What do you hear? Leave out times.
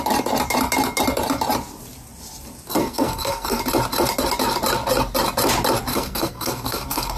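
Metal wire whisk rapidly beating instant coffee, sugar and water into a thick paste in a glass bowl, its wires scraping against the glass in fast, even strokes.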